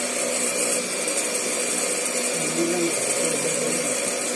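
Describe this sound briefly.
Steady whirring of an electric motor with a constant high hiss.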